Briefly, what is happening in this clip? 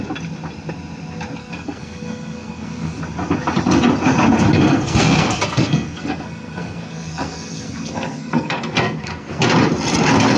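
Volvo hydraulic excavator working in repeated dig-and-dump cycles.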